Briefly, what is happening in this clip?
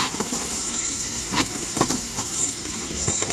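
Marble quarry machinery running: a steady hiss with irregular knocks and clanks throughout.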